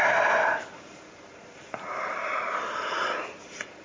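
A man's heavy breathing: a loud breath right at the start, then about two seconds in a longer, softer breath in as a yawn begins.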